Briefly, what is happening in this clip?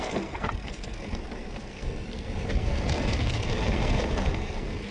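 Mountain bike rolling down a rough dirt and rock trail: a continuous rumble of tyres and wind on the microphone, with the bike knocking and rattling over bumps.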